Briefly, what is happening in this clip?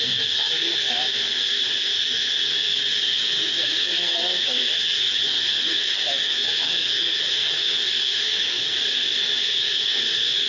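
A steady, high-pitched drone of insects that holds unbroken throughout.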